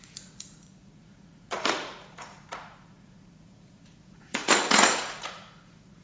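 Metal sockets and a ratchet rattling and clinking as a socket is picked out and fitted. There are two short bursts of rattling, about one and a half and four and a half seconds in, the second louder, then a few light clicks near the end, over a steady low hum.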